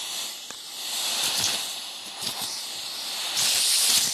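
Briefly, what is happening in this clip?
Shark vacuum's crevice tool, on the bare hose, sucking up rubber pencil-top erasers from shag carpet.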